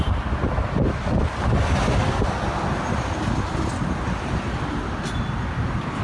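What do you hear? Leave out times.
Road and traffic noise heard from a moving vehicle.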